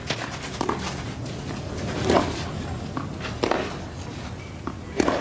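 Tennis ball struck back and forth in a baseline rally on a clay court: sharp racket hits about every one and a half seconds, with the players' footsteps between them.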